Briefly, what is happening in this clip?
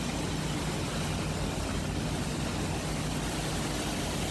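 A vessel's engines running with a steady low hum, under the wash of rough sea water against the hulls and wind buffeting the microphone.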